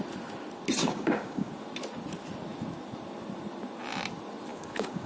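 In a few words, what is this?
scissors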